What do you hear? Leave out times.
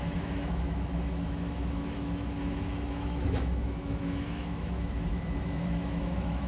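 SANY SY80U mini excavator's diesel engine running steadily under working load.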